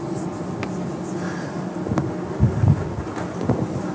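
A lecturer writing on a board: faint, scattered taps and scratches, with a few low knocks about two and a half to three seconds in, over a steady low room hum.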